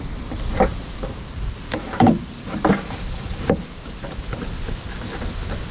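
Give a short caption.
Irregular metallic clicks and knocks of pliers and a bolt being worked loose on a lawn mower engine, over a low rumble.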